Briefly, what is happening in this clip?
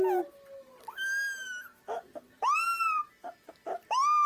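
A Rottweiler puppy howling.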